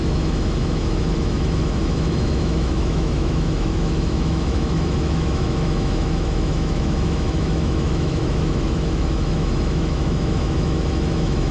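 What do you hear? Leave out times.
Helicopter in flight: loud, steady engine and rotor noise with a low, even pulsing.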